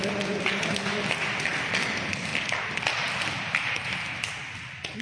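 A group of people clapping and applauding, with voices under it for about the first second; the clapping fades near the end.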